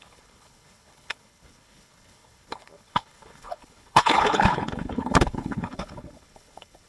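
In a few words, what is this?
water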